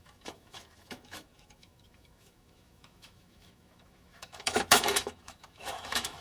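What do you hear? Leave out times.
Plastic covers and metal parts of a LaserWriter Pro laser printer being handled: a few light clicks and knocks.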